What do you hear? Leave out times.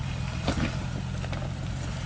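Off-road truck engine running low and steady as it crawls up a steep climb of loose rock. A few sharp clicks of tyres on rock come later on.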